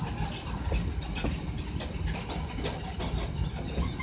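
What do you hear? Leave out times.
Loaded freight train's oil tank cars rolling past at close range: a steady low rumble of steel wheels on rail.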